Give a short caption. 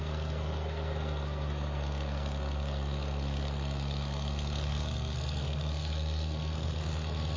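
Vintage farm tractor engine running steadily under way, heard close to its upright exhaust stack.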